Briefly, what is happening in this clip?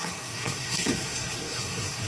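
A few light clicks and knocks from raw banana strips being dropped into a plastic basin and handled there. The sounds are faint, with a low background hiss between them.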